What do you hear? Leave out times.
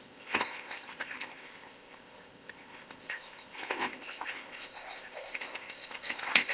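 A Malinois–Brittany spaniel cross dog playing in water in a wheelbarrow tray: irregular splashing and sloshing as it snaps and paws at the water.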